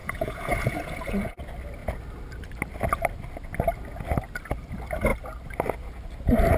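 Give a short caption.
Muffled water sloshing and gurgling picked up by a camera in an underwater housing just below the surface, with scattered sharp clicks and knocks.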